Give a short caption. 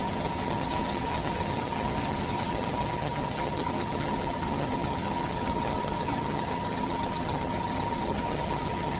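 Bizon Z040 combine harvester running steadily.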